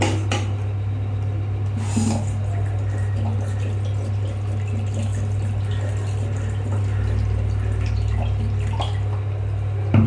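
Sambar simmering in an aluminium pot, with faint bubbling over a steady low hum. A steel ladle knocks against the pot a couple of times near the start and once near the end.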